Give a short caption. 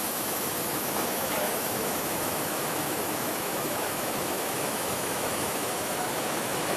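Steady, loud rushing noise of industrial machinery and air handling in a printing pressroom, even with no beat or clatter, under a faint low hum.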